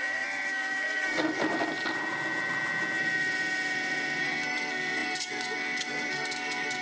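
Mini mill spindle running a step drill as it cuts into MDF, with a steady high whine throughout and a rougher cutting noise about a second in. The drive belt is slipping under the load, which is the owner's diagnosis.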